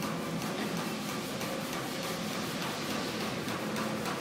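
Workshop background noise: irregular light clicks and ticks over a steady faint hum.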